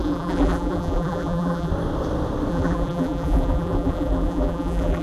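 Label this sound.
bus engine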